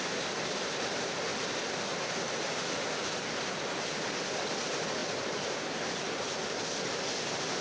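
Steady rushing noise, even and unbroken, with no distinct knocks or tones.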